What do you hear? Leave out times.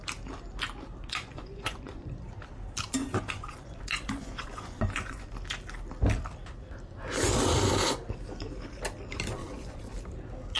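Close-up eating sounds.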